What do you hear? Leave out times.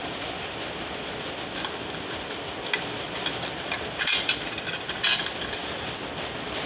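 Irregular sharp metal clinks and taps of a screwdriver and steel hose clamps against a chrome Vance and Hines Short Shots exhaust pipe and its heat shield, as the clamps that hold the shield on are fitted and tightened. The clinks come in clusters.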